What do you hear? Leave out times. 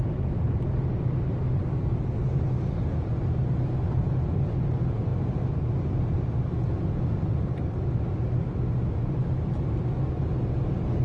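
Steady interior noise of an Audi A6 diesel cruising on the Autobahn at around 200 km/h: road and wind noise over an even low drone, with no change in level.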